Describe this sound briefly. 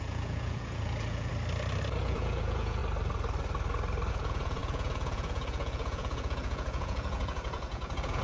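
Diesel tractor engines running, mostly idling.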